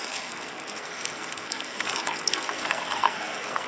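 Water pouring in a thin trickle from a corner of a plastic bag into plastic cups, with a few small clicks and splashes from about two seconds in.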